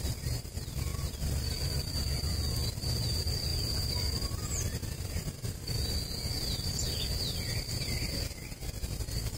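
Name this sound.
insect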